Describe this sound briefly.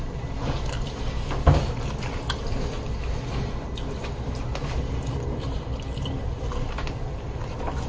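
Close-up eating sounds: a person biting into and chewing a piece of grilled peri peri chicken sandwich, with moist crunches and small clicks.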